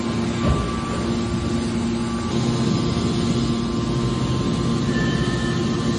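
Hydraulic scrap-metal baler running: a steady hum and whine from its hydraulic power unit, with a single clunk about half a second in. The hum grows heavier and lower about two and a half seconds in.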